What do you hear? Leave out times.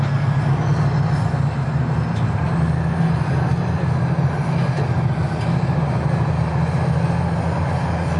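Heavy diesel earthmoving machines running steadily: a crawler dozer and Caterpillar 657 scrapers working under load, a constant low engine drone with faint wavering whines above it.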